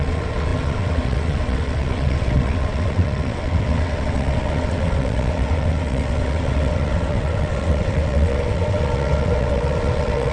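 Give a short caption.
Diesel engines of a passing river cruise ship running: a steady low rumble with a hum that grows loudest mid-way as the ship goes by.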